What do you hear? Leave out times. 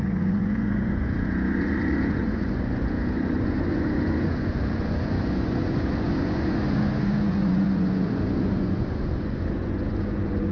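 BMW R1250GS Adventure's boxer-twin engine under way.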